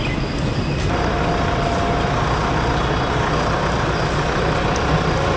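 Steady low rumble of outdoor background noise, with a faint thin tone for a second or so starting about a second in.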